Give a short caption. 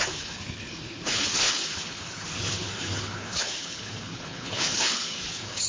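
Double-wire mesh fence welding machine cycling.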